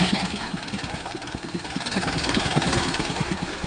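Mitsubishi Fuso Colt Diesel truck's four-cylinder diesel engine running steadily at low revs, with a rapid, even beat.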